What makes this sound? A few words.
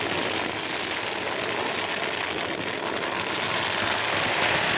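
firecrackers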